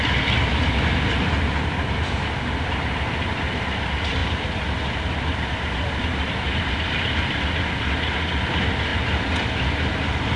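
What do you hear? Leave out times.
Three Alco C628 diesel-electric locomotives, each with a 16-cylinder Alco 251 engine, pulling away under power with a train of empty ore cars.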